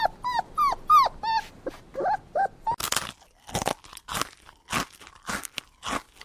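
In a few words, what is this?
puppy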